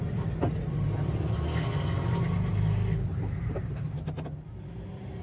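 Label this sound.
engine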